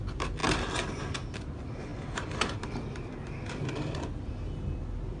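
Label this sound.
handling noise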